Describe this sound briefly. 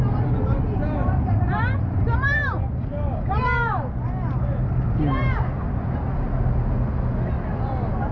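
Roadside street noise.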